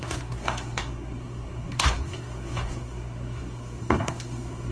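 1980s Lakewood Model 223 box fan running on low speed: a steady motor hum with a faint steady tone above it. Several sharp clicks and knocks sound over it, the loudest about two and a half and nearly four seconds in.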